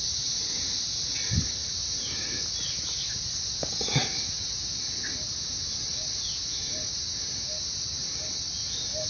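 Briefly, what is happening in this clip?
Steady high-pitched chorus of insects.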